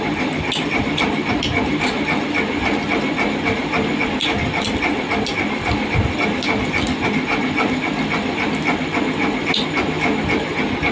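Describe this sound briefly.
Chewing and lip-smacking of a person eating rice and curry with her fingers, with sharp mouth clicks scattered throughout, over a steady background hum.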